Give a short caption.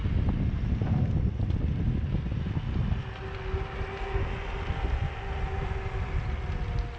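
Wind buffeting the microphone of a camera moving alongside a cyclist on tarmac, a loud, rough rumble.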